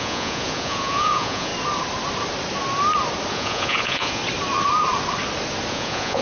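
A bird calling over and over, a short rising-and-falling note repeated every second or two. A sharp click about three and a half seconds in.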